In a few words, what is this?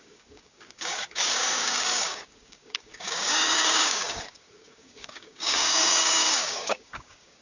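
cordless screwdriver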